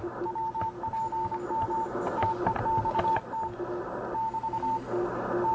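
ARRL code practice transmission: a Morse code (CW) tone keyed on and off in dits and dahs at about 25 words per minute, over a band of receiver hiss. A few faint clicks sound under it.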